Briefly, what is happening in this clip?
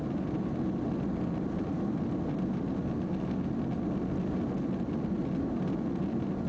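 Jet airliner cabin noise during a fast runway roll: the engines running at high thrust over the rumble of the wheels on the runway, heard through the cabin. It is a loud, steady roar that begins abruptly and does not change in pitch.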